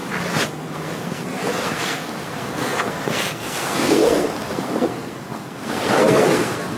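Cotton karate gi rustling against a clip-on lapel microphone in several soft swells as the arms move through a sequence of blocks.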